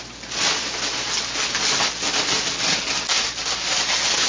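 Rustling and crinkling of a plastic snack package and bedding being handled, a dense run of small crackles throughout.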